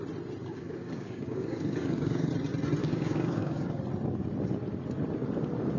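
Homemade electric buggy rolling over interlocking paving stones: a steady, dense rumble from its small tyres and bare steel frame.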